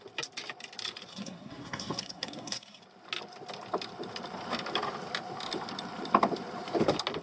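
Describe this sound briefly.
Irregular clicks and knocks from fishing tackle and gear being handled in a small open boat, over a steady background of water and wind noise.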